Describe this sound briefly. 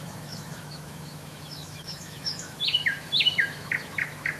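Nightingale singing in separate phrases with pauses between: bursts of rapid trills, buzzy rattles and a long drawn-out whistle.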